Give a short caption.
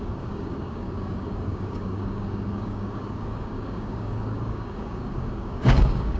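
Steady low vehicle rumble.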